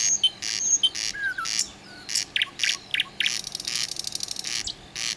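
Birds chirping in short, high calls repeated throughout, with a fast trill of evenly spaced notes around the middle.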